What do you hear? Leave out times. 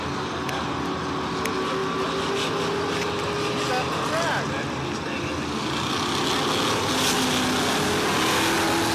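Modified race cars' engines running at racing speed around an oval track, a loud, continuous engine sound that swells a little as the pack comes past, heard from the grandstand with indistinct spectator voices mixed in.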